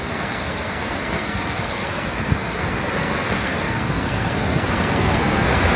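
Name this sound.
river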